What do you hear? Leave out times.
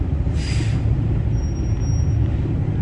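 Heavily loaded tractor-trailer truck on the move, with a steady engine and road rumble.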